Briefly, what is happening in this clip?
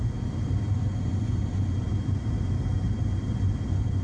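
Steady cabin noise inside a McDonnell Douglas MD-88 airliner on final approach: a low rumble of airflow and its rear-mounted Pratt & Whitney JT8D turbofans at approach power, with faint steady high whines over it.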